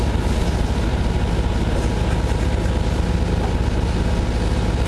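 Orion VII (07.501) diesel-electric hybrid transit bus running with a steady low drone, the engine and drive holding an even pitch.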